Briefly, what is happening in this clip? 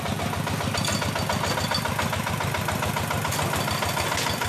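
Single-cylinder diesel engine of a two-wheel hand tractor running with a fast, even chugging.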